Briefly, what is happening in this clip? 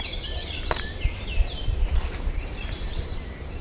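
Wild birds chirping and singing in many short, high calls, scattered all through, over a steady low rumble.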